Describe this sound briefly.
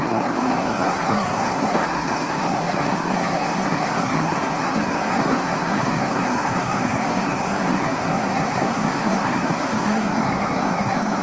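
Balkar Grain Master combine harvester's diesel engine running steadily with the machine's working noise.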